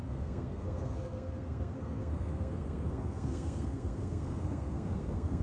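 Passenger train running across a steel truss bridge: a loud, steady low rumble of wheels on rail and bridge, with wind buffeting the microphone held out of the moving coach.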